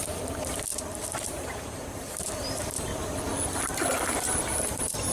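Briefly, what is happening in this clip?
Cast net being gathered by hand, with faint scattered clicks and rustles from the mesh and its weights.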